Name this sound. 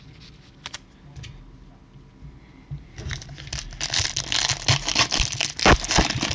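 card pack wrapper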